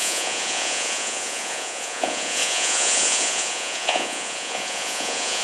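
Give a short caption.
Steady hiss of background noise.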